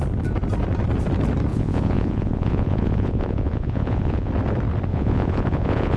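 Freefall wind rushing over the camera flyer's microphone during a tandem skydive: a loud, steady roar with no let-up.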